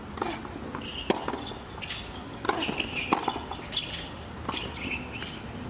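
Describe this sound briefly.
Tennis rally on a hard court.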